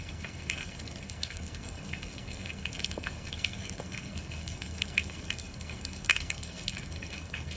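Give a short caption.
Underwater ambience picked up through a GoPro's waterproof housing: a steady low hiss and rumble with scattered faint clicks and crackles, a few sharper ticks standing out here and there.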